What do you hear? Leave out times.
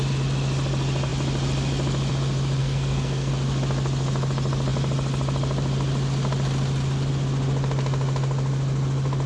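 Light helicopter in flight, heard from inside the cabin: the engine and rotor make a loud, steady drone with a constant low hum.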